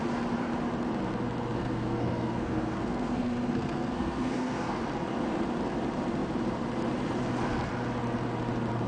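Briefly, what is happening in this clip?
Engine and exhaust of a BMW E90 328i's inline-six, running with gutted primary catalytic converters and a Rogue Ikon exhaust, heard from inside the cabin while driving.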